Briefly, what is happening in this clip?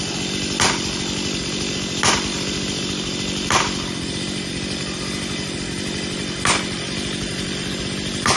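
Eight sharp, evenly spaced blows drive a steel felling wedge into the back cut of a cherry trunk, over a chainsaw running at idle.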